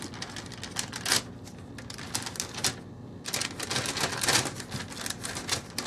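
A thin clay blade cutting through a slab of polymer clay and knocking and scraping on the paper-covered table: an irregular run of short clicks and scrapes.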